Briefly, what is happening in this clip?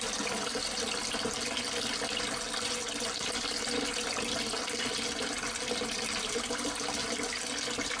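Water running from a tap into a sink as the sink fills: a steady rush of water that grows gradually quieter.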